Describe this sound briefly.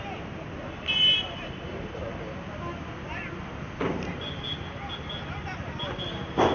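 Open-air ground ambience.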